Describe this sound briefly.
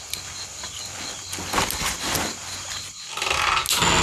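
Wood fire crackling, with irregular sharp pops and snaps over a steady high hum.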